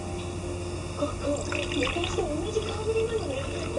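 Liquid being poured from a glass carafe into a paper cup, over a steady low hum.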